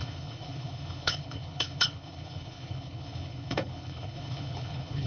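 A few light clicks and taps of a small dish as sugar is shaken out of it onto chicken pieces in a frying pan: three close together, then one more a couple of seconds later, over a steady low hum.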